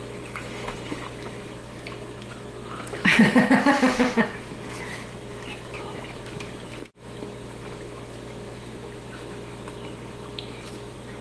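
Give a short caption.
People eating at a table, with faint chewing and small clicks of food and fingers over a low steady hum.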